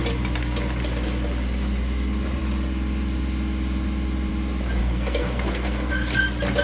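Diesel engine of a Kubota KH-014 mini excavator running steadily as the machine slews and tracks, with a few short squeaks and clicks near the end.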